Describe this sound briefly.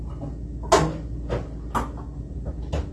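Scattered knocks and clunks of kitchen things being handled, about seven in all.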